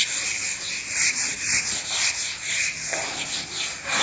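Whiteboard eraser wiped in repeated rubbing strokes across a whiteboard, a few strokes a second, clearing marker writing.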